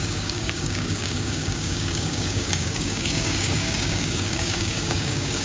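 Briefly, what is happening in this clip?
Whole shell-on shrimp sizzling steadily on a hot, oiled ridged grill pan over high heat, with a few small pops of spitting oil.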